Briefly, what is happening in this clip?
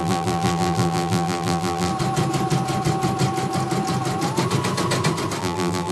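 CNY portable embroidery machine stitching.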